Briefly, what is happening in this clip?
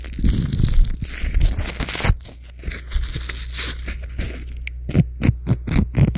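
Velcro being ripped apart again and again in short crackling bursts, with brief pauses between.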